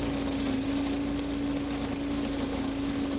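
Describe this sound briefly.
Cyclone Rake leaf vacuum's small gas engine and fan running steadily with a constant hum while leaves are sucked up the intake hose.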